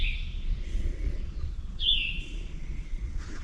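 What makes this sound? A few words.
bird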